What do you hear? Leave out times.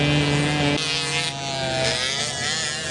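Moped engines racing on a dirt track, revving up and down in pitch as they pass. The sound shifts abruptly a few times.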